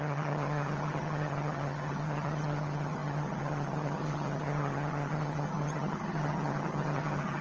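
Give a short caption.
LMS Princess Royal class 4-6-2 No. 6201 Princess Elizabeth, a steam locomotive working hard with its train up the grade, heard from far off as a steady, even rumble with no separate exhaust beats. A constant low hum sits under it.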